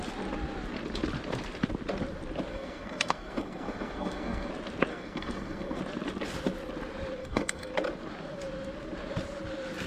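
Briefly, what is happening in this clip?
Santa Cruz Heckler electric mountain bike ridden over rough trail: steady tyre and trail noise with sharp clacks and rattles from the chain and frame over rocks, and a faint wavering whine from the motor.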